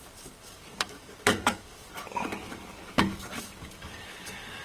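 Handling noise of a metal hose clamp and rubber fuel fill hose being worked at a fuel tank's filler neck: a few sharp clicks and knocks with light rustling, the loudest about one and a half seconds in and again just past three seconds.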